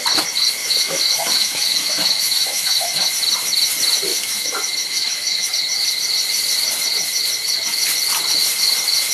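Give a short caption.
Crickets chirping steadily in fast, even pulses, over a lower steady insect tone. Scattered soft taps and scuffs come from puppies and a kitten playing on a dirt floor.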